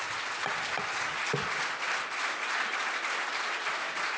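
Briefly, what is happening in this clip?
Large hall audience applauding steadily.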